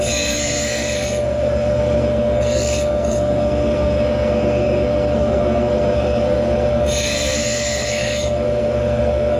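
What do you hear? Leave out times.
Tool post grinder running with a steady whine while its wheel grinds the teeth of a horizontal milling cutter.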